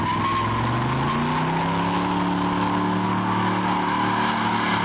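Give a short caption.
Chevrolet Malibu engine revving hard and wavering up and down while its rear tyres spin and squeal in a long burnout.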